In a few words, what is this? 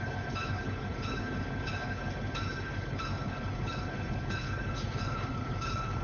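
bell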